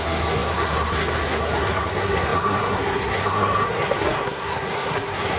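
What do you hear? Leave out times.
Heavy earthmoving machinery's diesel engine running steadily.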